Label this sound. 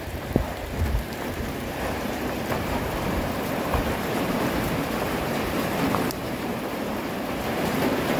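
rain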